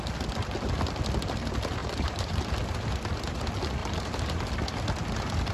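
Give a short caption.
Steady hiss and splash of water spray over churned sea at the stern of a pole-and-line tuna boat, with many small knocks and slaps of skipjack tuna landing and flapping on the deck, over a low rumble.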